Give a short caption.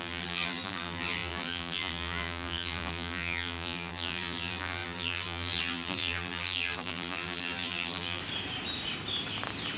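Small birds chirping continually, many quick high chirps overlapping.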